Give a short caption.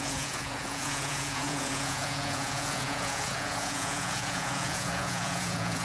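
Pressure washer running steadily: a motor hum under the loud hiss of the high-pressure water jet blasting into bare soil, tearing out weeds by the roots.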